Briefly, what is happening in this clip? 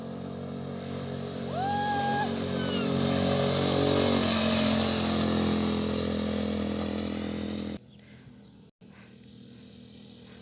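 250cc ATV quad bike engines running as the bikes come up a dirt track, growing louder as they approach.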